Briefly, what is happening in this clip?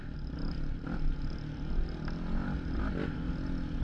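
Sport quad (ATV) engine running and revving up and down as it rides a rough dirt trail. Frequent knocks and rattles come from the bumps.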